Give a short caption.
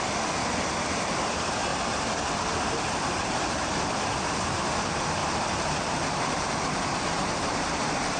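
Wide, curtain-like waterfall, about 10 m high and 20 m across, heard close up: a loud, steady rush of falling water.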